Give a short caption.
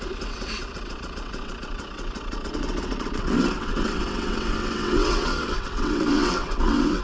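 Dirt bike engine running steadily.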